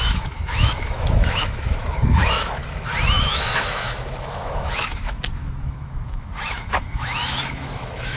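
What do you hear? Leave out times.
Brushless electric motor of a 1/8-scale RC short-course truck whining in repeated throttle bursts, the pitch rising each time it accelerates and falling as it backs off, over rough tire noise on asphalt.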